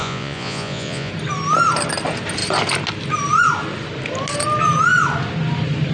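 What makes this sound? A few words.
animal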